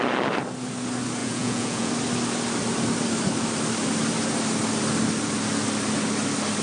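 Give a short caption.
Motorboat engine running at a steady pitch under heavy wind buffeting on the microphone and rushing water.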